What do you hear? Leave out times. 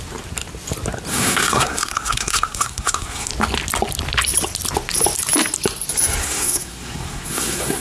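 Close-up wet mouth sounds from sucking and licking a hard candy cane: a dense, irregular run of clicks and smacks.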